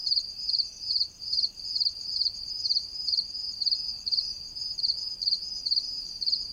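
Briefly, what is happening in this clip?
Crickets chirping in a steady, even rhythm at night.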